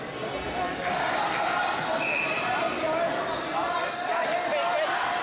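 Indistinct voices of spectators and coaches calling out across a gym hall, with scattered dull thumps.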